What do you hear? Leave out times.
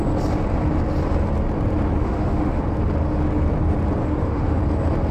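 Steady rumble and road noise of a vehicle travelling alongside a freight train, with a constant low hum.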